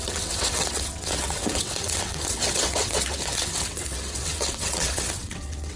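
A plastic mailer crinkling and crackling as it is handled and cut open with scissors, with irregular sharp crackles over a steady low hum.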